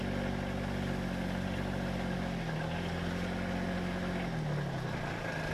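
Farm tractor's diesel engine running steadily, heard from inside the cab; its pitch drops about four and a half seconds in as the engine slows.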